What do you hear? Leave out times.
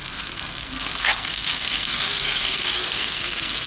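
Sausages and meat sizzling as they turn on a small rotisserie over hot charcoal and wood embers. A steady hiss runs throughout, broken by scattered crackles.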